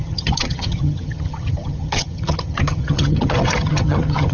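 River water splashing and sloshing at the side of a small boat, with a run of short sharp splashes and knocks as a speared tilapia is lifted out of the water.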